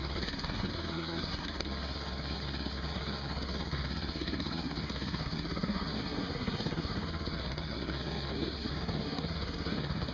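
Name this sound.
tractor engine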